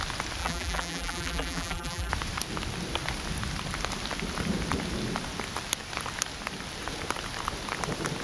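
Rain falling: a steady hiss with many small, scattered ticks of drops.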